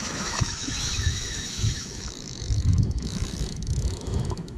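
Spinning reel's drag ratcheting as a hooked fish pulls line off against it, with gusts of wind on the microphone.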